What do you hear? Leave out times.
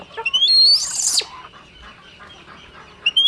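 Baby monkeys screaming.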